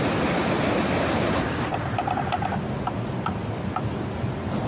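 Rushing river rapids, then, about one and a half seconds in, a wide-bladed knife cutting mushrooms on a wooden board: about six sharp, irregularly spaced knocks with the river running behind.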